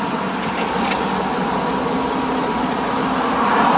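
Semi-truck engine idling with a steady running noise, a little louder near the end.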